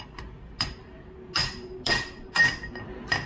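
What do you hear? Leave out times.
Metal-on-metal strikes driving a ring down onto a bus differential pinion shaft held in a vise.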